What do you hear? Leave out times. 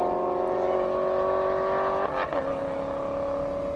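Chevrolet Corvette C7's V8, fitted with a Capristo exhaust, at full throttle in a drag run, its pitch climbing steadily.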